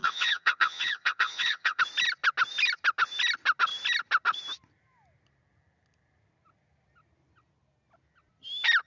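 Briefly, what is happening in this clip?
Grey francolin (teetar) calling.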